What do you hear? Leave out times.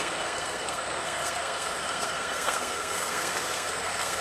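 Norfolk Southern diesel locomotives running steadily as they haul a track geometry train slowly past.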